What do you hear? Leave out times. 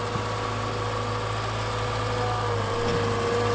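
Diesel engine of a Volvo EWR150E rail-road wheel excavator running as it drives a rotating snow sweeper broom, with a steady whine over the engine hum.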